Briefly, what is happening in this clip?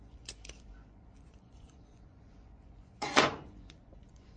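Steel surgical instruments, a needle holder and forceps, put down on a hard surface.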